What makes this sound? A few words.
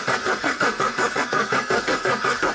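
starter motor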